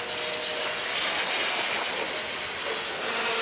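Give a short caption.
Covered hopper cars of a freight train rolling past close by: steady clatter and rumble of steel wheels on the rails, with thin squealing tones coming and going.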